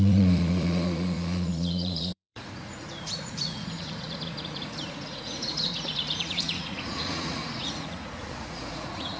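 A steady low hum that cuts off about two seconds in, then songbirds chirping and calling outdoors over a faint background hiss, busiest in the middle.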